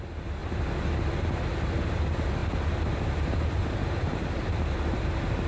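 An Airbus airliner's jet engines and rushing noise heard from inside the aircraft as it rolls along the runway. The deep, steady rumble swells during the first second, then holds.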